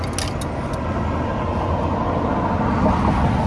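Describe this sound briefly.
A car drives past on a brick-paved street.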